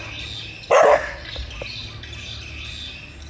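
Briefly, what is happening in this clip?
Dogs barking repeatedly in volleys of short, sharp barks.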